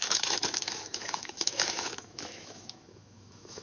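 Foil Pokémon trading-card booster pack wrapper crinkling as it is torn open. The crackle is dense over the first two seconds and dies down after.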